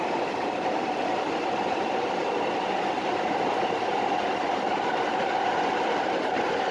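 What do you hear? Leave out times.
Nagoya Municipal Subway 6000 series train heard from inside the car while running at steady speed between stations: a continuous rumble of wheels on rail with a steady whine from the traction motors.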